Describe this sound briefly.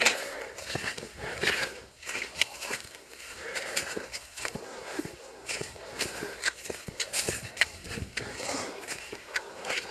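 Footsteps at a steady walking pace on a wet, muddy dirt track strewn with dead leaves.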